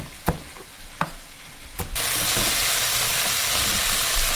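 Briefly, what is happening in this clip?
Chopped onion sizzling as it sautés in hot oil in a pot, with a spoon scraping and knocking against the pot as it is stirred.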